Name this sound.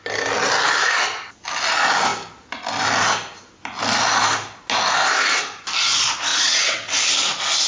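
whetstone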